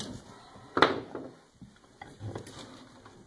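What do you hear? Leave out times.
A riding mower tire's rubber bead being forced onto its steel wheel rim with a metal lever under heavy hand pressure: irregular scrapes, creaks and knocks of rubber and metal.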